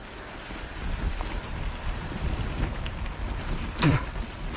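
Mountain bike rolling downhill on a wet road: a steady rumble of tyres and wind on the microphone. About four seconds in, a short sound drops sharply in pitch.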